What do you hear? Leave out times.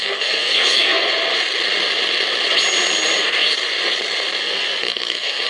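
Static and hiss from the loudspeaker of a 1967 Videoton Camping de Luxe radio as its tuning knob is turned between stations, with a few faint short whistles sliding through the noise.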